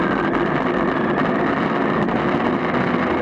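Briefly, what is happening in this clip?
A vehicle running steadily along a gravel track, its engine and the wind on the microphone blending into one even rush.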